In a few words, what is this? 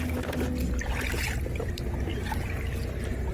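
kayak handling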